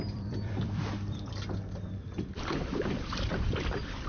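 Wind buffeting the microphone and small choppy waves lapping and slapping against a plastic kayak hull, rising about halfway through. Before that, a steady low hum runs under light water splashes.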